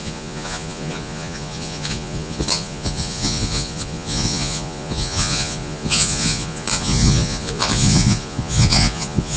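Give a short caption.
A thin metal tool scraping and crushing pressed powder highlighter in its compact, making irregular gritty scrapes with sharp clicks.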